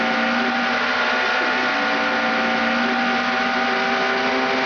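Speedboat engine running steadily at high speed, with a steady rush of water under the hull.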